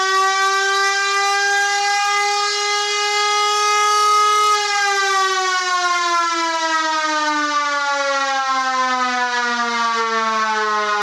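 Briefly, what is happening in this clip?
1920s Sterling Little Giant electric siren with twin 12-port rotors, running on 120 V instead of its rated 240 V, wailing loudly.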